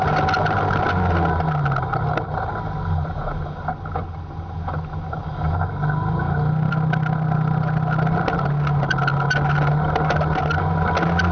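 Textron Havoc X UTV running along a rough dirt trail, heard from on board: the engine note eases off for a few seconds around the middle as the throttle is lifted, then pulls again. Scattered clicks and rattles from the rough ground.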